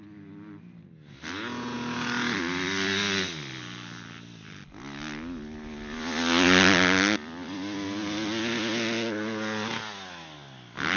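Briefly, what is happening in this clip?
Motocross dirt bike engines revving hard through the gears, pitch climbing and falling again and again over several loud passes, with abrupt changes in sound where the shots cut.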